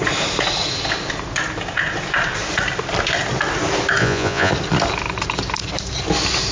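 Hand screwdriver driving small self-tapping screws into the plastic posts of a speaker crossover's terminal plate: irregular small clicks and squeaks.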